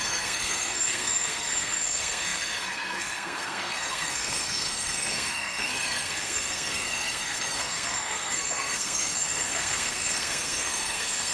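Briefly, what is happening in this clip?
Freight cars, mostly tank cars, rolling past on a curved track, their wheel flanges squealing steadily in several high pitches at once over the noise of the rolling wheels.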